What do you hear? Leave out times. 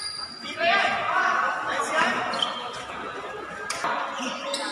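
Basketball game sounds in a large roofed court: players shouting and calling out over the ball bouncing on the hard court floor, with sharp impacts scattered throughout.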